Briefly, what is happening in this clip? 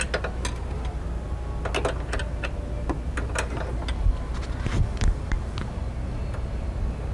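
Scattered clicks and light knocks, some in quick clusters, of hands working plastic clips, wire connectors and metal fittings behind a car's front grille while a horn is being fitted, over a steady low hum. The horn itself does not sound.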